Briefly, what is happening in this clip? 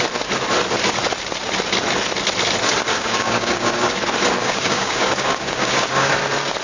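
Car engine heard from inside the cabin, its pitch rising and falling with the throttle, over the rush of tyres on packed snow and ice.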